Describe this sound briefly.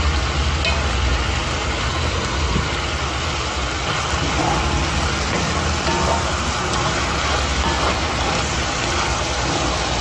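Green beans and garlic sizzling steadily in a black cast iron pot, stirred now and then with a wooden spoon, with a few light knocks of the spoon against the pot.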